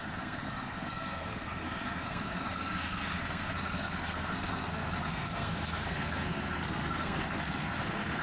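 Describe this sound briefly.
CC 203 diesel-electric locomotive's diesel engine running as it pulls its train slowly out of the station, growing steadily louder as it approaches.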